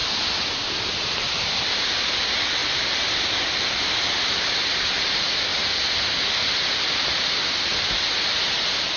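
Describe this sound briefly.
Waterfall: falling water rushing steadily, with an even hiss.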